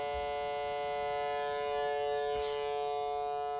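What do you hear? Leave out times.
Audio tone from a square-wave oscillator fed through a four-pole sine-wave filter and played on a loudspeaker. As the oscillator is tuned up from 39 Hz toward 144 Hz, the tone rises slowly in pitch and grows louder.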